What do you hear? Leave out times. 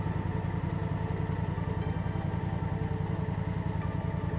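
Large adventure motorcycle engine running at a steady pitch, a fast even firing pulse.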